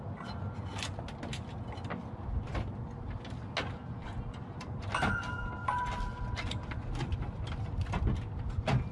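Scattered clicks, knocks and rattles of metal parts being handled and worked loose inside a steel desktop computer case, with a brief metallic ring about five and a half seconds in.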